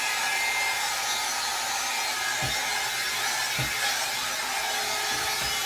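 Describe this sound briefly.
Hot air brush running steadily: an even fan whir with a faint high motor whine.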